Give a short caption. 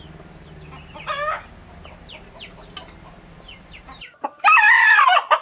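Free-range village chickens clucking with short scattered calls while they feed.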